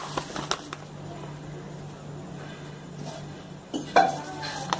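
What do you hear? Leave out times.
Foil-lined plastic oats pouch crinkling as it is held open and handled.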